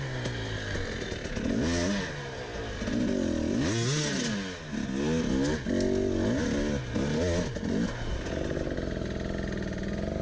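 Husqvarna enduro dirt bike engine revving up and down in short repeated bursts as the throttle is worked over rocky ground, settling to a steadier run near the end, with clatter and knocks mixed in.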